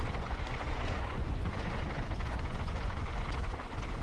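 Wind buffeting an action camera's microphone over the roar of mountain bike tyres rolling fast on loose gravel, with a steady heavy rumble and many small clicks and rattles from stones and the bike.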